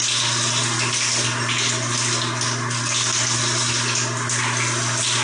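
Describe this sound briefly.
Shower running: water spraying from a showerhead in a steady hiss, with a low steady hum underneath.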